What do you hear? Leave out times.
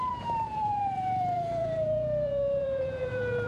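A wailing siren.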